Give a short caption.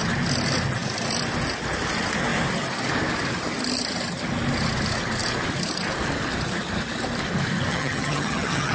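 Fishing boat's engine running steadily underway, with wind buffeting the microphone.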